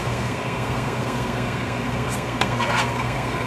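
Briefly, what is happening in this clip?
Steady hum of a kitchen range-hood exhaust fan.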